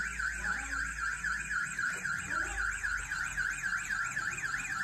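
Motion-sensor anti-theft alarm's siren speaker sounding a rapid warbling siren, sweeping up and down several times a second. The siren has been set off by a person moving in front of the motion sensor.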